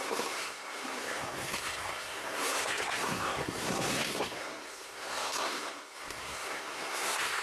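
Footsteps through wet marsh grass and reeds, with stems swishing against clothing and boots. The swishes come unevenly, roughly once a second.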